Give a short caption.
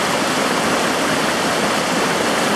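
The Firehole River rushing steadily over shallow riffles: a constant, unchanging sound of running water.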